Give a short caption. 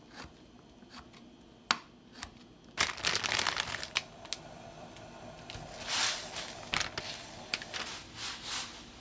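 Kitchen cooking sounds.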